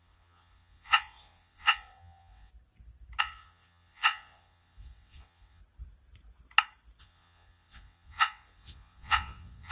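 A series of sharp clicks, about seven of them, at irregular intervals a second or two apart.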